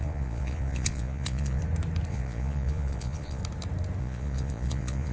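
Bacon frying in fat in a cast-iron skillet over a wood fire: a steady sizzle with scattered small pops and crackles of spitting fat, over a constant low rumble.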